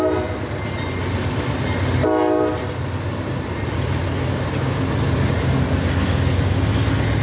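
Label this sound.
freight train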